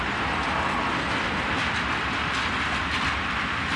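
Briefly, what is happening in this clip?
Long freight train of open coal wagons rolling past with a steady rumble. Its wheels click repeatedly over the rail joints.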